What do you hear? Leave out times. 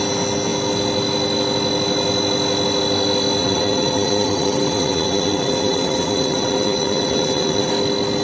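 Steady machinery hum: several constant whining tones over an even hiss, with no beat or knocking.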